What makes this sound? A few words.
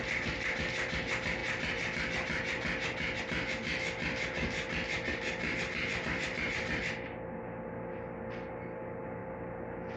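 cat toy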